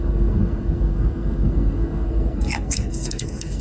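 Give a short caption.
Car cabin noise while driving: steady low road rumble and engine hum.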